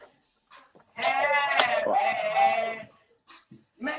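A person's voice letting out one long, high-pitched, wavering cry without words, starting about a second in and lasting about two seconds.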